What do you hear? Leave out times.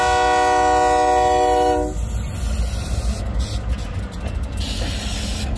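Great Lakes Central Railroad diesel locomotive horn sounding a chord in the grade-crossing signal: long, long, short, long.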